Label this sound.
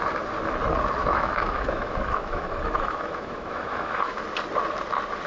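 electric bike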